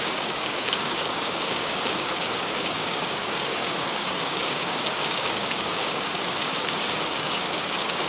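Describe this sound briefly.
Steady rain falling, an even, unbroken hiss of many drops.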